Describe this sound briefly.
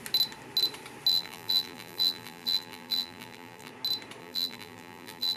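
Canon EOS M5 sounding its short, high focus-confirmation beep again and again, each beep marking the EF-M 22mm lens locking focus on a newly chosen point.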